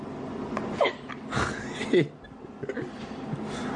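A few brief laughs and short vocal sounds, with light scraping and clicks of a table knife scooping butter from a plastic tub and spreading it on bagel halves.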